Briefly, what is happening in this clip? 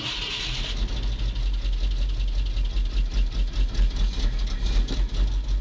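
1970 Ford F-250's 360 cubic-inch V8 cold-started: a few clicks as the accelerator pedal is pumped.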